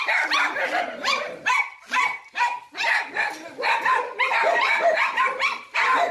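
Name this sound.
dog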